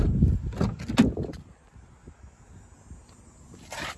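A car's rear door shut with a heavy thump, followed by a couple of further knocks in the first second and a half, then a short latch click near the end as the front door is opened.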